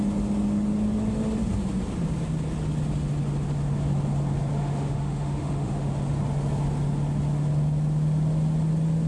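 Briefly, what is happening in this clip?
Mitsubishi Lancer Evolution X's turbocharged 2.0-litre four-cylinder engine heard from inside the cabin at speed on a track, over steady road and wind noise.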